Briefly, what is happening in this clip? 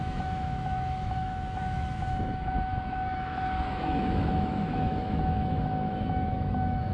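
Railway level-crossing warning alarm sounding a steady, unbroken high tone. Beneath it is the low rumble of motorcycles and road traffic idling at the closed crossing.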